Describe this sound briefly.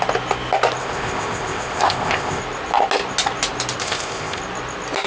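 Plastic case of a portable Bluetooth speaker being prised apart by hand: irregular sharp clicks and cracks as its locking clips give way, over a low steady hum.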